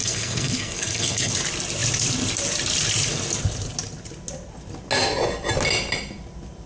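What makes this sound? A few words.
water tap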